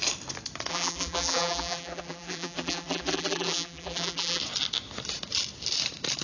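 Fingers tearing and working open the packaging of a new, unopened cardboard box of Tampax Compak tampons: a run of sharp crackles and tearing, loudest near the end.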